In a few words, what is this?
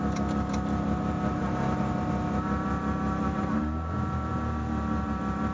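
car engine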